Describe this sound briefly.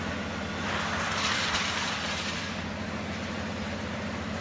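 Steady, loud drone of a steel rebar hot rolling mill's cooling bed and roller-table machinery.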